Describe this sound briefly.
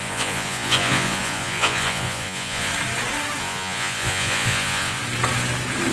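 Flaked milkfish meat with chopped onion and carrot sizzling as it is sautéed in a wok, stirred and scraped with a spatula.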